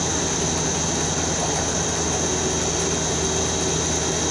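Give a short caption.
Steady background noise: a low mechanical hum under a continuous high-pitched whine, with a few faint clicks. No sound from the cat is evident.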